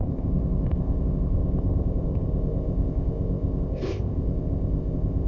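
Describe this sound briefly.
Steady low rumble of a car heard from inside its cabin.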